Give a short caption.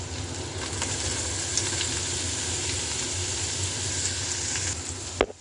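Butter with chopped red onion and garlic sizzling in a stainless steel pan.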